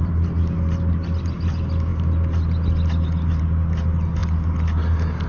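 Baitcasting reel being cranked in short spurts as a walk-the-dog topwater lure is worked in, giving many light irregular clicks, over a steady low hum.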